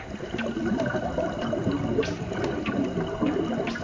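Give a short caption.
Underwater sound of scuba divers' exhaled air bubbling up from their regulators: a steady gurgling rush with scattered sharp clicks.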